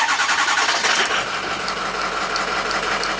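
2006 Ford F-550 truck engine cranking on the starter for about a second and a half, then catching and settling into a steady idle.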